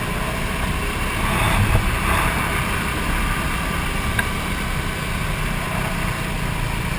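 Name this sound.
scooter engine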